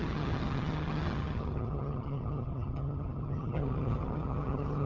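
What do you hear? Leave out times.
Farm tractor engine running steadily under way.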